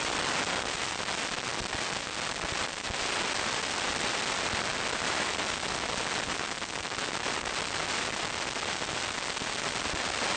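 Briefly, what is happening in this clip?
Mountain bike riding fast along a dirt forest trail: a continuous, dense crackling rattle and rush as the tyres run over the dirt and leaves and the bike shakes.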